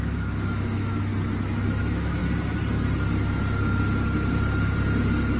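Tractor engine running steadily, driving a feed mixer wagon as it unloads feed through its side discharge chute, with a faint steady whine above the low hum.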